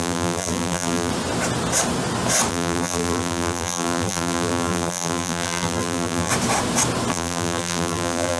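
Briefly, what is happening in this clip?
Soft graphite drawing pencil scratching faintly across drawing paper in short, repeated strokes as a glass vase is outlined.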